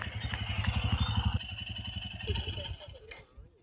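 Royal Enfield Himalayan motorcycle engine running close by, loud for the first second and a half, then easing off and dying away by about three seconds in.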